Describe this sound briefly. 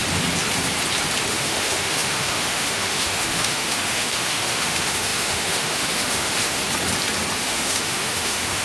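Heavy, steady rain with rolls of thunder.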